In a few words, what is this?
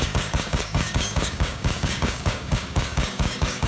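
pistol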